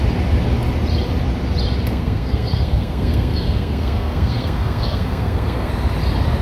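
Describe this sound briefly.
Outdoor street ambience: a steady low background rumble.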